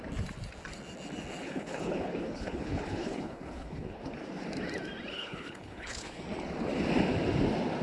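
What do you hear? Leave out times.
Small surf breaking and washing up a sandy beach.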